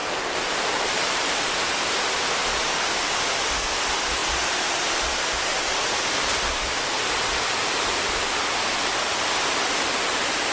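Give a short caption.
Steady rushing of water from the waterfalls and fast-flowing outflow below a reservoir, an even hiss with no breaks.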